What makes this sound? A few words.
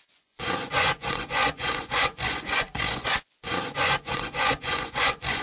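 saw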